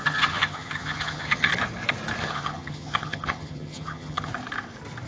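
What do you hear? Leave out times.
Small electric gear motors of a homemade wheeled robot whirring as it drives across a wooden floor, with frequent clicks and rattles from its frame.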